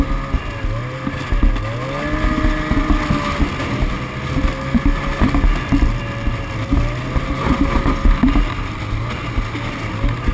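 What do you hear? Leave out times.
Snowmobile engine running at low speed, its pitch rising and falling with the throttle, with frequent knocks and rattles as it rolls over the bridge's planked deck.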